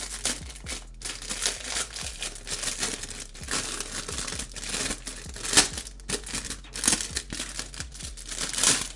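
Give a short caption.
Clear plastic wrapping being peeled and pulled off a paper-covered box, crinkling and crackling in irregular bursts.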